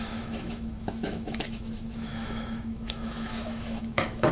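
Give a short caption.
Rustling and scraping of fabric covering on a balsa frame as it is trimmed with a hobby knife and scissors.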